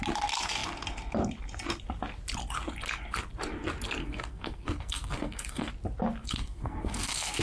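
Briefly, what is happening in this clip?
Close-miked chewing and crunching of flaky kouign-amann pastry: crisp layers crackle through the mouthful, with several louder bites along the way.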